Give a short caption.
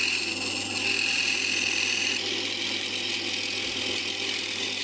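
Wood lathe running with a steady hum while a hand-held turning tool cuts into the spinning honghuali wood, a scraping, shaving sound that changes abruptly several times.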